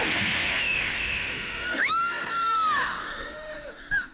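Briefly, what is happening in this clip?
Loud, high-pitched screams.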